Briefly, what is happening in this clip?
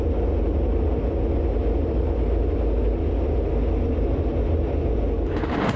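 F/A-18 Hornet jet engines running loud in flight, heard in several short clips that change abruptly.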